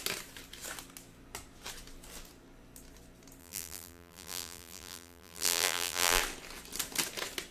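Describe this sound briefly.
Foil wrappers of Panini Donruss Optic baseball card packs crinkling as they are handled and torn open by hand, in irregular bursts of rustling with a few louder bursts.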